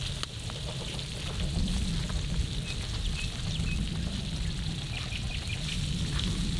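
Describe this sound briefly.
Ribeye steak, butter and vegetables sizzling on a cast-iron griddle over a wood fire.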